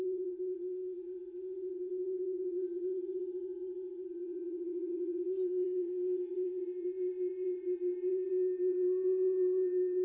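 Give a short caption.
Frosted quartz crystal singing bowls sung by mallets circled around their rims.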